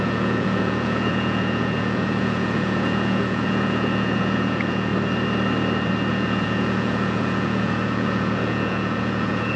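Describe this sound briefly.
Side-by-side UTV engine running steadily at an even pitch.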